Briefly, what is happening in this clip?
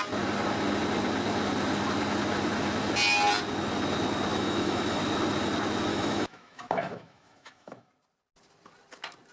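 Spindle moulder (wood shaper) running.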